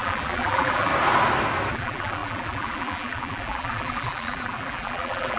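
Steady rushing background noise, swelling about a second in and easing back by two seconds.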